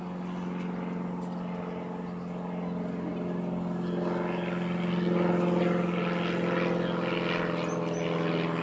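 Propeller aircraft engine running, a steady droning hum with one strong low note and its overtones, swelling a little in the middle.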